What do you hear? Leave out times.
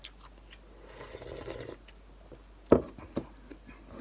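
A person slurping and chewing instant ramen noodles.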